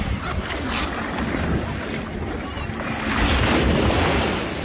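Small waves washing in at the water's edge, with wind buffeting the microphone; the wash swells about three and a half seconds in.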